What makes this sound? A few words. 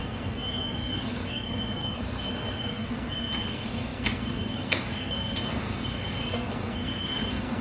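machinery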